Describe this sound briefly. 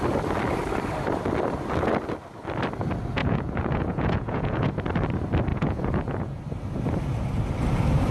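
Steady engine and road noise inside a moving Volvo semi truck's cab, with wind buffeting the microphone.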